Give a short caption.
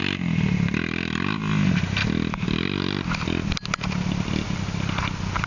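Honda 250EX quad's single-cylinder four-stroke engine, fitted with a Wiseco piston, revving up and down repeatedly as the ATV is ridden hard.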